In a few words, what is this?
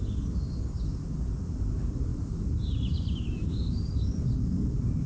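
bird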